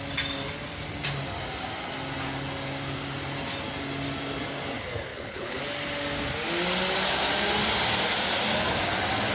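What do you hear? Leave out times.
Bucher rear-loader garbage truck at work: sharp knocks and bangs as the rear bin lifter tips and empties a wheelie bin, over the truck's steady running hum.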